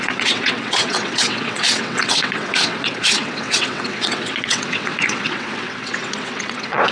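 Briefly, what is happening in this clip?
Hand-twisted pepper grinder cracking black peppercorns.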